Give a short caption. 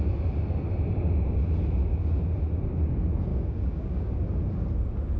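Steady low rumble of city traffic and elevated railway trains heard beneath the viaduct.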